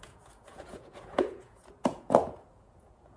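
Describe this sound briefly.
Handling sounds of a small cardboard box being opened with scissors: light clicks and scrapes.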